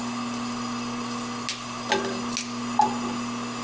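Asparagus spears being snapped by hand and dropped into a nonstick frying pan: four sharp snaps or taps in the second half, spaced under a second apart, with a few softer knocks, over a steady low hum.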